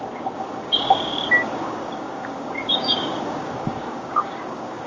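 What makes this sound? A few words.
bird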